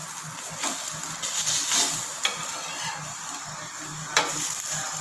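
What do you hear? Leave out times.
Egg-and-bread omelette sizzling on a hot flat griddle while a metal spatula scrapes under it and folds it over. A few sharp clicks come from the spatula striking the pan.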